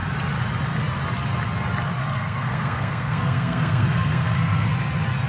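Stadium ambience just after a goal: a steady low rumble with faint distant shouts and scattered clapping.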